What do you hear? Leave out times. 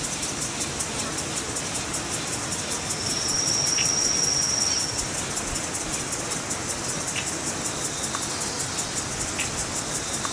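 Forest insects, crickets or cicadas, chirping in a fast, even, high-pitched pulse.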